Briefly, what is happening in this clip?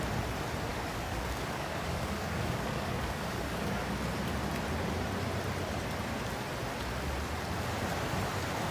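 Steady hiss of heavy rain and rushing floodwater.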